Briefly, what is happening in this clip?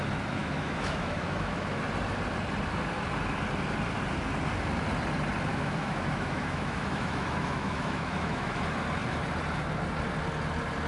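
Large diesel farm tractors (a New Holland, a Deutz-Fahr Agrotron and a Massey Ferguson 8280) driving past one after another. Their engines run steadily, and the engine notes shift in pitch as each one pulls away.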